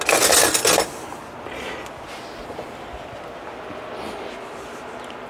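Metal utensils clinking and rattling briefly about half a second in, as one is pulled from a utensil holder; low room tone for the rest.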